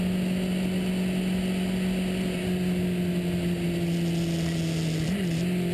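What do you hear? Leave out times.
Motorcycle engine running under way, heard from an onboard camera.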